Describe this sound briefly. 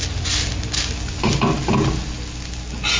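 A metal spatula scraping across a flat griddle (tawa) as it is slid under a frying bread omelette, over the sizzle of hot oil.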